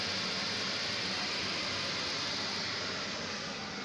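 Vapour absorption chiller plant running: a loud, steady machinery roar with a low hum beneath it, easing slightly near the end.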